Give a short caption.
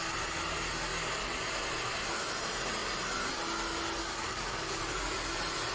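Handheld electric heat gun blowing steadily: a constant rush of hot air with a faint motor hum that comes and goes. It is being swept over wet epoxy resin to even it out.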